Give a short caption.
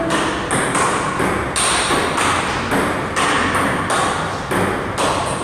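Table tennis rally.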